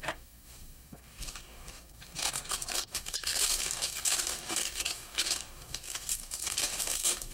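Foil wrapper of a Topps Chrome baseball card pack crinkling and tearing open in gloved hands. It is faint, with a few light handling clicks at first and crackling from about two seconds in.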